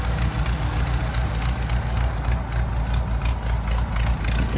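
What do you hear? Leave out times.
Massey Ferguson 185 tractor's four-cylinder Perkins diesel running steadily under load as it pulls a trailer of rice sacks through mud up a bank, with its mismatched front-drive axle giving little help.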